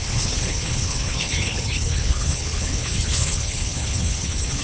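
Steady outdoor background noise: a low rumble under an even high hiss, with one faint click about two seconds in.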